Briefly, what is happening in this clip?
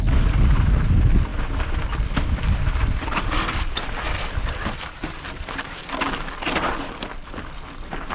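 Mountain bike ridden over rocky, gravelly dirt singletrack, heard from a camera on the bike: tyres crunching on loose stones and the bike rattling over rocks.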